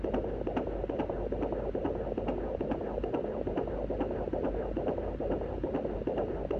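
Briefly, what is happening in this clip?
Fetal heartbeat through a handheld fetal Doppler's speaker: a fast, rhythmic whooshing pulse at about 140 beats a minute.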